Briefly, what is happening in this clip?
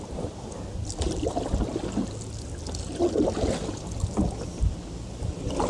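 Canoe being paddled through flood water.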